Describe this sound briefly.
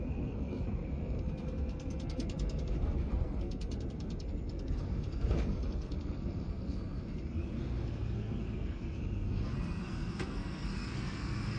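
Bharat Benz coach's diesel engine running under way with road and tyre noise, heard from inside the bus's front cabin; its pitch shifts now and then.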